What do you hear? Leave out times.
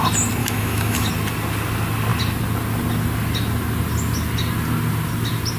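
Scattered faint, short high chirps of small birds over a low steady hum.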